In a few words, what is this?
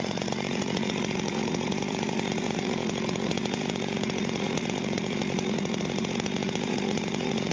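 chainsaw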